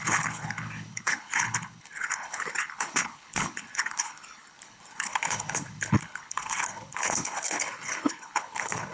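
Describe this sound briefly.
Plastic action-figure joints and panels clicking and snapping as a Transformers Siege Sideswipe figure is folded by hand from car into robot mode: irregular, sharp little clicks, with short pauses between bursts of handling.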